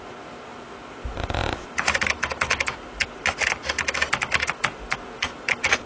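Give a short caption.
Typing on a laptop keyboard.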